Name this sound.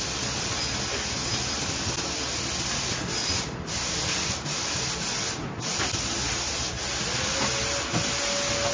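hiss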